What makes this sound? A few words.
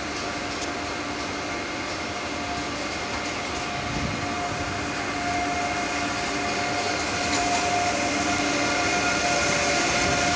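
electric train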